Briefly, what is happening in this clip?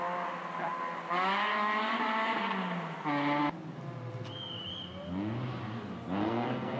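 Peugeot 206 RC rally car's 2.0-litre four-cylinder petrol engine revving hard as the car pulls away and runs through the gears, its pitch climbing and dropping again and again with each shift and lift.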